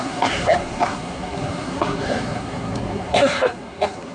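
A woman coughing and gasping in short, rough bursts: a couple of coughs, a single one, then a closer-spaced fit near the end. Behind them is a steady haze of wind and surf noise that drops away near the end.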